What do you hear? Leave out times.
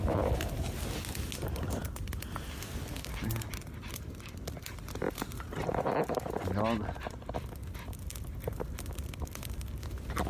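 Wood campfire crackling, with frequent small pops and snaps throughout.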